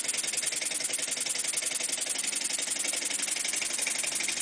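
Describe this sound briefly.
Small homemade model steam engine running steadily on about 15 psi, its exhaust making a fast, even chuffing hiss. It is newly built and still wearing in.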